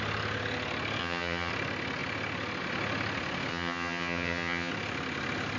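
Diesel tractor engine running steadily under load from the driver's seat, powering a straw reaper through wheat stubble, the reaper's machinery running along with it as one steady, even hum.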